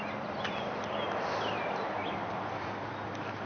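Steady outdoor background noise with a faint low hum and a few faint high bird chirps.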